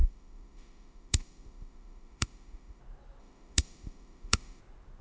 The sound of a switch "click clack"
Click, button, clack, hit, impact, short, switch